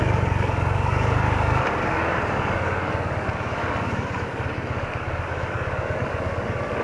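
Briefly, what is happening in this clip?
BMW R80RT's air-cooled flat-twin (boxer) engine running at low speed.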